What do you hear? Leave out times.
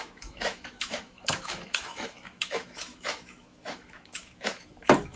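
Wooden chopsticks and a wooden spoon clicking and scraping against a black plastic food tray as leftover rice is scooped out, with close-up chewing and mouth sounds.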